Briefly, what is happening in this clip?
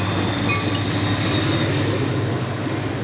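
Diesel-hauled commuter train of bi-level passenger coaches rolling past close by, a steady rumble with the wheels squealing in thin, high, sustained tones.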